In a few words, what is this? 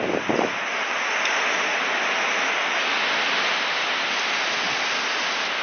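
wind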